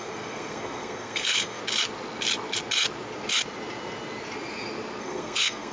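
Short hissing puffs from an aerosol can of Can Do silver spray paint, about eight quick bursts, most between one and four seconds in and one more near the end, laying a silver base coat on a small plastic part.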